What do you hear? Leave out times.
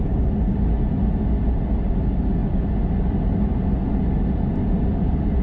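Steady road and engine noise of a car driving, an even low rumble that holds level throughout.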